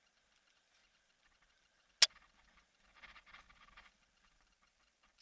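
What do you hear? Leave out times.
Camera rattling in its mount in irregular bursts as a mountain bike rolls over rough dirt singletrack.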